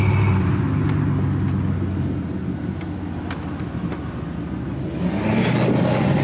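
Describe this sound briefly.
Duramax turbodiesel V8 pickup accelerating hard.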